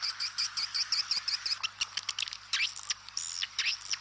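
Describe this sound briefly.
Edible-nest swiftlets calling as a flock.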